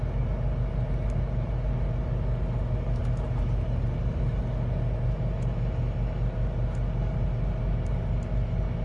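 Dodge Ram's Magnum V10 engine running steadily under load as the truck climbs a long hill. An even engine drone mixed with road noise.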